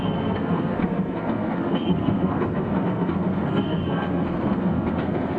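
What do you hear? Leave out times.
A marching band playing in a large stadium, picked up loud and dense on a camcorder microphone.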